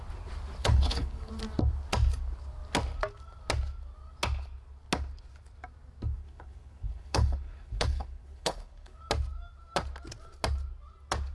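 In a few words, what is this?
hammering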